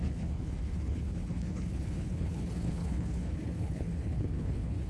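Motorcycle engines running with a loud, steady, deep rumble.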